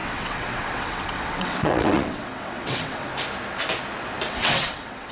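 Knocks and bangs of household handling, like a door or cupboard: two loud knocks close together about two seconds in, a few lighter clicks, and another loud knock a little past the middle.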